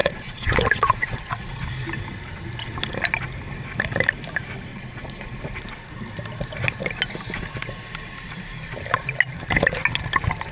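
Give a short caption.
Underwater recording of a scuba diver's exhaled bubbles from the regulator, coming in gurgling bursts.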